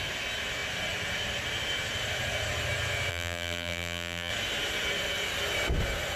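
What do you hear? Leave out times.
Electric rotary polisher with a wool pad running against car paint.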